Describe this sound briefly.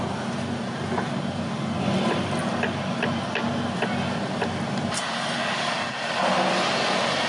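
Broad-bladed kitchen knife slicing garlic cloves on a wooden chopping board.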